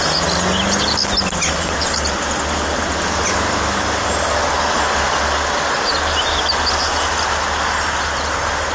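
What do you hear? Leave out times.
Open-field ambience.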